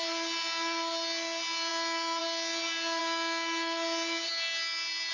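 Bosch GOP 250 CE oscillating multi-tool with a delta sanding plate running at full speed and sanding painted wood: a steady high-pitched buzz with the hiss of the abrasive rubbing the wood.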